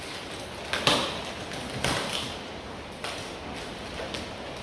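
A plastic-wrapped cardboard shipping box being worked open: rustling and scraping of tape and plastic wrap, with a sharp knock about a second in and lighter ones near two and three seconds in.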